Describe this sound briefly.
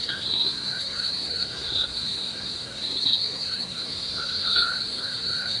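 Crickets and other night insects chirping steadily in a high, continuous chorus.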